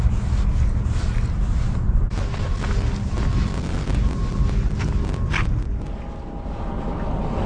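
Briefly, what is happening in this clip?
Wind buffeting a small action-camera microphone: a steady low rumble, with a few faint sharp clicks scattered through it.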